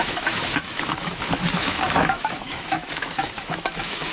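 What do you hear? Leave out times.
Rummaging through a dumpster: rubbish shifting and scraping, with frequent clinks, clatters and knocks of hard items striking each other.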